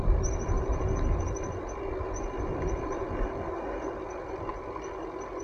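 Bicycle riding along a park path: a low rumble of wind on the handlebar-mounted camera's microphone and tyre noise, heaviest in the first couple of seconds and then easing. A high, rapid trilling call repeats faintly in runs in the background.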